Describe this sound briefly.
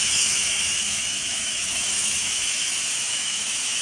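High-pressure washer jet rinsing the foam off a sewer truck.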